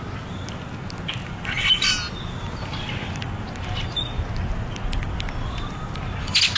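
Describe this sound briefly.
Common grackles giving harsh, squawking calls.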